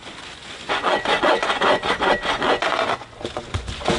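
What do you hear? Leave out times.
Hand saw cutting through a wooden pole, in about four runs of quick strokes with short pauses between.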